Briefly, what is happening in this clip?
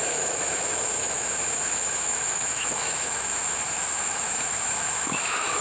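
Insects in the surrounding vegetation, crickets or similar, keeping up a steady high-pitched buzz.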